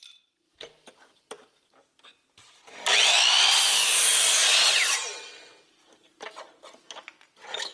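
Electric miter saw cutting an angle through a 2x4: after a few light knocks of the board being set in place, the saw starts about two and a half seconds in, cuts loudly for about two seconds, then winds down and fades out.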